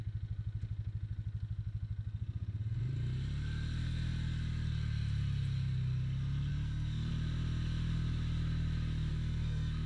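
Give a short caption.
ATV engine running while the quad is ridden along a rough, muddy trail.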